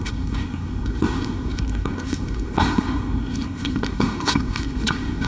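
Tennis rally on a hard court: sharp pops of rackets striking the ball and of the ball bouncing, with the loudest hit about two and a half seconds in. Lighter taps of footsteps on the court come several times a second near the end.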